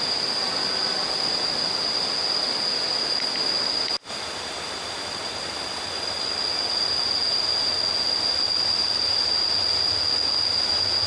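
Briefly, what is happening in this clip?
Insects keep up a steady high-pitched drone.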